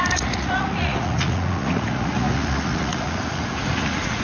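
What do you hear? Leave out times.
Night street ambience: a steady low hum of car traffic.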